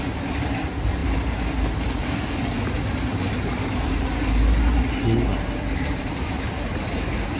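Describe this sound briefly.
Street traffic: a steady low rumble of vehicles.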